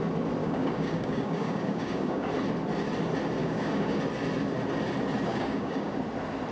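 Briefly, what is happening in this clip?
JR East E233-8000 series electric train running, heard from inside the cab.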